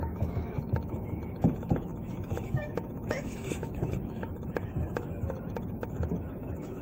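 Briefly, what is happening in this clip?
Crows tapping and pecking on a skylight and roof: irregular light taps and clicks with a few louder knocks, over a faint steady hum.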